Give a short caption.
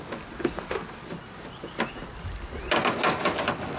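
Light clicks and rustles of an electrical wiring harness being handled as plastic connectors are plugged in and the cables tidied.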